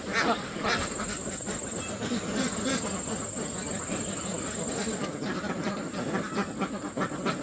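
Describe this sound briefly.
A flock of white domestic ducks quacking and chattering continuously, with a steady high thin tone running alongside.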